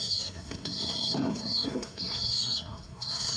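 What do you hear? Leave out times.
Pigeons fighting: wings flapping and beating in short sharp strokes, with repeated high-pitched chirps.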